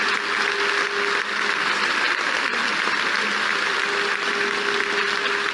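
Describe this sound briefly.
Large stadium crowd applauding steadily, thousands of hands clapping into a dense patter. A faint held tone sounds on and off beneath it.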